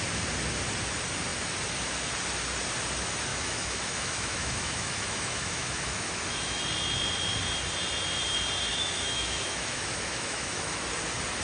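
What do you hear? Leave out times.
Heavy tropical rain pouring down steadily, a continuous even hiss of rainfall. Faint brief high tones sound a few times.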